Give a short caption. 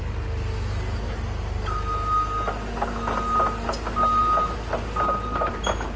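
Diesel engines of heavy construction machinery running.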